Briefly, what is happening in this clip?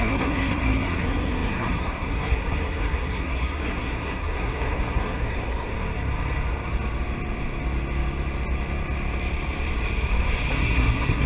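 Kawasaki KFX 450R quad's single-cylinder four-stroke engine running under way, its pitch rising and falling repeatedly as the throttle is worked.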